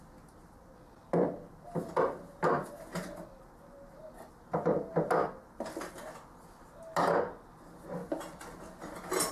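Metal swivel casters with rubber wheels being handled and set down on a wooden tabletop: a series of sharp knocks and clunks, with quieter handling noise between them.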